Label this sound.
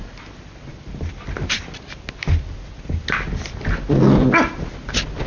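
puppy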